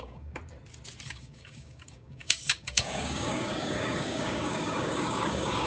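Handheld torch: its igniter clicks three times about two seconds in, then the flame catches and burns with a steady hiss over the wet acrylic paint. Before that, soft handling noises.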